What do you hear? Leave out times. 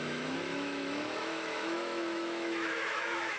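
Chevrolet Monte Carlo SS donk's engine revving hard as it launches down the drag strip, its note climbing in steps before holding high.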